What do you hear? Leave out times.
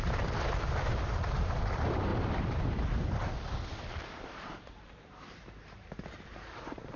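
Wind buffeting the microphone, with skis scraping over packed, chopped-up snow on a downhill ski run.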